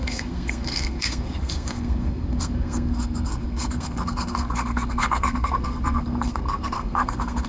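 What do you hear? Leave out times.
A pen scratching on paper in quick, dense sketching strokes.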